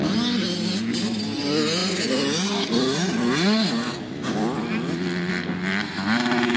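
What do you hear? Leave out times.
Motocross bikes racing, their engines revving up and down through the gears, with several engines overlapping at different pitches.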